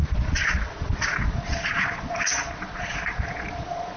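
Footsteps scuffing on gritty concrete at a walking pace, about one step every half second or so, with one sharper, louder scrape about two and a half seconds in.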